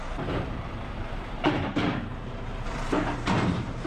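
Scania truck's diesel engine running at low speed as the truck is driven slowly down a low-loader trailer's loading ramps. Several short, louder noises stand out over the engine.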